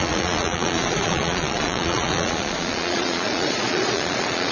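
Floodwater rushing through a street, a steady loud wash of water noise. About two and a half seconds in it shifts to a second stretch of flowing water with less low rumble.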